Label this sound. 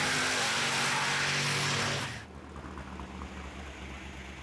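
car engine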